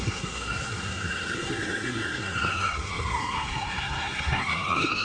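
Emergency-vehicle siren in a slow wail: it rises in pitch for about two seconds, falls for two more, then sweeps up again and grows louder as it approaches. A sharp knock comes near the end.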